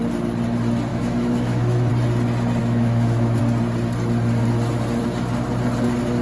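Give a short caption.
Lawn mower engine running steadily at a constant speed while mowing grass, its note swelling and easing slightly now and then.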